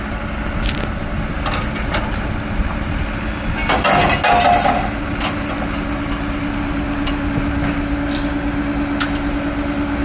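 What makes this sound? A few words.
drilling rig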